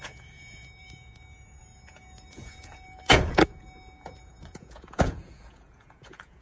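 Pickup truck doors shutting on a 2012 Chevrolet Silverado 2500 extended cab: a heavy doubled thunk about three and a half seconds in, then a second thunk nearly two seconds later.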